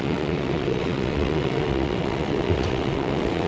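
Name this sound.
subway train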